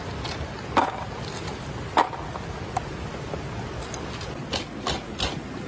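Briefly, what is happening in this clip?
Steady rush of flowing river water with scattered small clicks and knocks.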